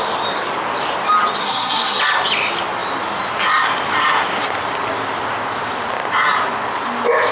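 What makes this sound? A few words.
dog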